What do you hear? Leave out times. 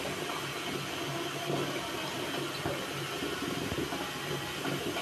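Water boiling steadily in a steel pot beneath a perforated colander of steaming pitha, with a few faint light clinks now and then from a spoon on the steel.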